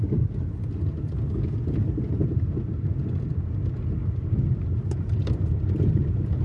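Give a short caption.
Road noise inside a car driving along an unpaved dirt track: a steady low rumble of engine and tyres, with a few faint clicks.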